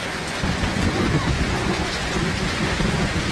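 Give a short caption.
Hailstorm rain falling steadily, a dense hiss with scattered sharp ticks.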